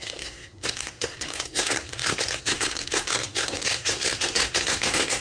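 Small foil sachet of seasoning granules shaken rapidly over raw chicken wings: a fast, even crinkling rattle that starts about half a second in and stops near the end.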